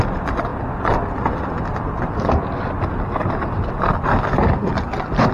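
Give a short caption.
Hand snips cutting notches into an asphalt roof shingle.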